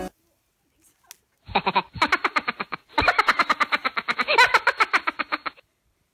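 A woman laughing hard in rapid, evenly spaced bursts, in two long runs with a short break about two and a half seconds in.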